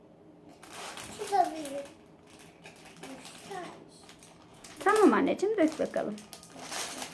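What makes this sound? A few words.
child voice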